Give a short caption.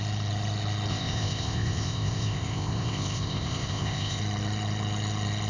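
Lamborghini Aventador Roadster's V12 with an IPE Innotech exhaust idling.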